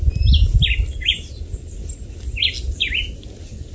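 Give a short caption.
Small birds chirping, short high calls repeated over and over.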